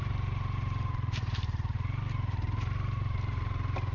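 Yamaha Sniper underbone motorcycle's single-cylinder four-stroke engine running steadily while being ridden along a dirt trail. A few short rattles come about one and a half seconds in.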